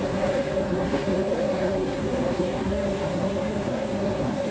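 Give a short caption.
Traction motors of a CPTM Série 1700 electric multiple unit whining over the train's running rumble.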